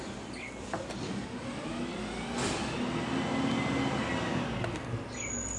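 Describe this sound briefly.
Garbage truck passing by.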